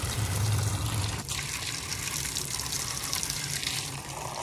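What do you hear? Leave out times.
A jet of water from a hose splashing over a toy tanker truck, a steady rush and spatter, with a low hum under it for much of the time.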